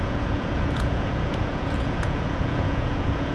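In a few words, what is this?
background noise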